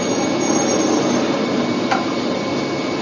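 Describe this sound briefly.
Steady whirring background noise with faint steady tones, typical of a fan or air conditioner.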